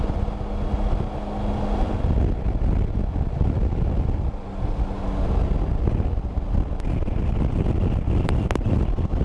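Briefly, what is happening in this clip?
Yamaha Tracer 9 GT's three-cylinder engine at a steady road cruise, under heavy wind and road rumble.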